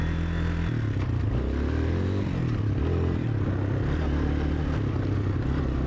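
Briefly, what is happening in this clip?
Sport quad (ATV) engine running as it is ridden, its pitch rising and falling with the throttle.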